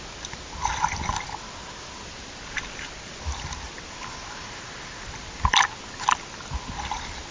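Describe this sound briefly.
Handling noise from a waterproof camera moving at the water's surface: a few sharp knocks.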